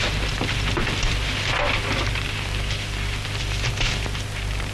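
A few short rustles and scuffs, the loudest near the start and others about one, two and four seconds in, as a heavy cloth jacket is handled and pulled on. Under them runs the steady low hum and hiss of an old film soundtrack.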